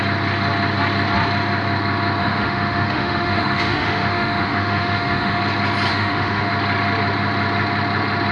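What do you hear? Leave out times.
Star fire truck's diesel engine idling steadily.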